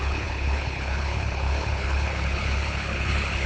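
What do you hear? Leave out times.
Go-kart's 212cc single-cylinder engine running with a steady drone as the kart drives off down a slope.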